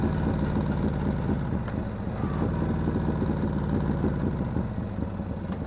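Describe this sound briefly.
Cruiser motorcycle engine running under way on the rider's own bike.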